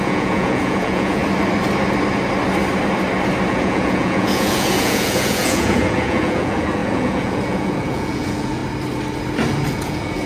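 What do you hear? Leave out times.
Automatic double-stack napkin paper folding machine running steadily: a dense, even mechanical clatter with faint steady tones.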